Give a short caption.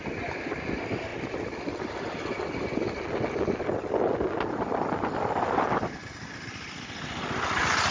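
Road traffic going by, several vehicles passing in turn.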